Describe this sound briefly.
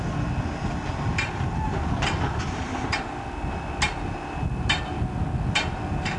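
Intermodal lift crane lowering a highway trailer onto a railroad flatcar.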